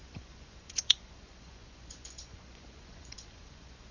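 A series of quiet computer mouse clicks, single or in small clusters, the loudest a little over a second in.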